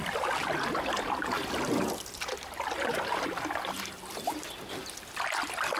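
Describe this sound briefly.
River water rushing and slapping against an aluminium boat's hull, with a few sharp knocks.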